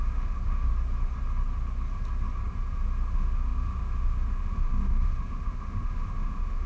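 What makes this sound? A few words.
boat engine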